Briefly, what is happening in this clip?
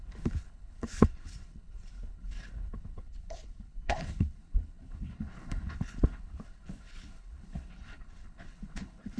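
Paintbrush strokes scratching across a metal door in quick repeated passes, with handling noise and scattered knocks and taps of the brush and paint can against the door.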